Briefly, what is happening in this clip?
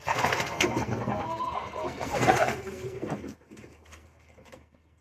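Domestic pigeons cooing, mixed with rustling and handling noise as a squab is lifted from a straw nest.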